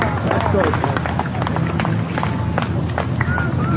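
Outdoor ambience of a sports ground: faint voices with scattered, irregular sharp clicks and knocks over a low steady background rumble.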